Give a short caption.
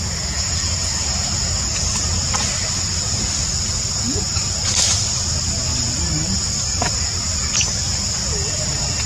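Steady high-pitched drone of an insect chorus, with a couple of faint clicks.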